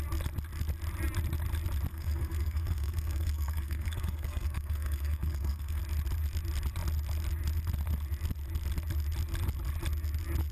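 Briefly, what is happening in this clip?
Mountain bike descending a rough, rooty trail at speed: a steady low wind rumble on the handlebar-mounted camera, with constant rattling and knocking of the bike over roots and rocks.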